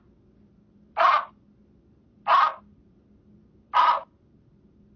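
Rabbs' fringe-limbed treefrog calling, recorded from the species' last known individual: short, harsh calls repeated evenly about every 1.3 seconds, four in all.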